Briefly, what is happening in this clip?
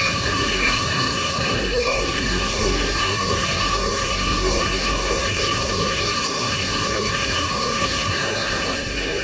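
Hoover front-loading washing machine's drum motor whining as it turns a heavy wet carpet.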